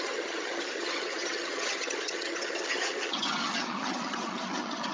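Fork clicking and scraping against a bowl of shredded salad while eating, over steady room noise, with a few sharper clicks about two seconds in.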